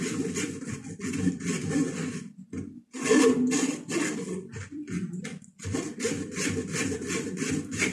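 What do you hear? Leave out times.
A spoon scraping and pressing cooked tomato pulp through a strainer in quick, repeated strokes, pushing the sauce through the mesh.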